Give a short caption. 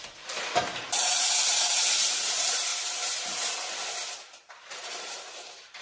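Dried peas poured from a plastic bag into a stainless steel saucepan.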